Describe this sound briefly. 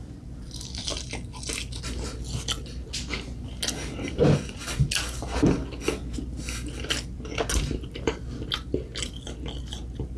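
A person chewing and biting into chicken wings: irregular mouth clicks throughout.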